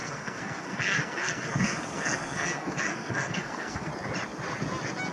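A crowded flock of mute swans and mallard ducks calling over one another: a busy chorus of quacks and short honking calls, thickest in the first half.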